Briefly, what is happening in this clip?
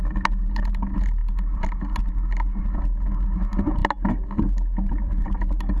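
Steady low rumble of wind and tyres on a camera riding a mountain bike over a sandy dirt forest road, with scattered small clicks and rattles from the bike and the ground.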